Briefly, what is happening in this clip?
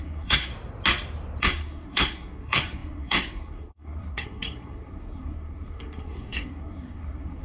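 A hammer driving a metal stake into the ground.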